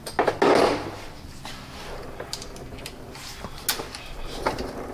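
Metal hand tools clinking and clattering in short, irregular knocks, with one louder clatter about half a second in.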